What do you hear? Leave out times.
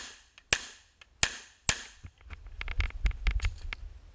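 9mm pistol shots fired in quick strings, mostly in close pairs, dozens of shots in all with short pauses between strings. Short bursts of low rumble on the microphone sit between some of the shots.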